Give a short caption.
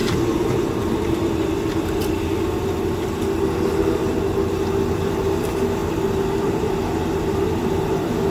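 Motor vehicle engine running at a constant speed: a steady, unchanging low hum.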